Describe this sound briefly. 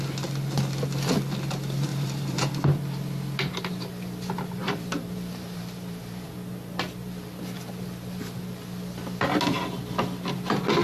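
Handling noise as a 12-inch vinyl record is changed on a turntable: scattered clicks and knocks over a steady low hum.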